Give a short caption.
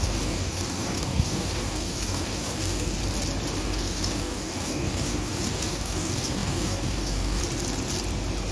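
A hand in a plastic bag working crumbly flour dough in a plastic tub: a steady crackle and rustle of the plastic and the dry crumbs.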